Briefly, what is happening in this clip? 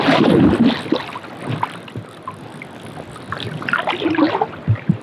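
River water splashing and sloshing in a current.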